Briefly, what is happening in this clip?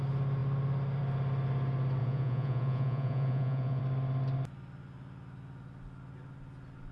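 Diesel engine of a tracked armored vehicle idling: a loud, steady, low drone.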